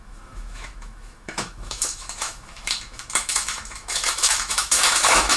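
Foil baseball card pack wrapper crinkling and tearing as it is ripped open, the rustle building to its loudest crinkle near the end.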